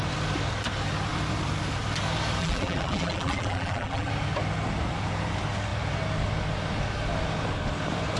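Mitsubishi L200 pickup's engine running steadily while the truck sits stuck in deep snow on a tow rope, with a few faint clicks.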